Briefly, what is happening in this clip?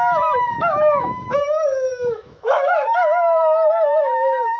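Two wolves howling together in a long, overlapping chorus, their voices wavering and gliding up and down in pitch.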